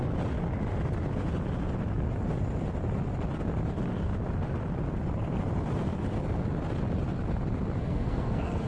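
Steady wind rumble on the microphone of a camera carried on a moving Honda ADV160 scooter, with the scooter's engine and road noise running beneath it.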